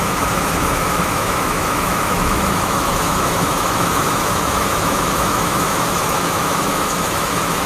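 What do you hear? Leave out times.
Heavy rain falling steadily, an even hiss without breaks or single drops standing out.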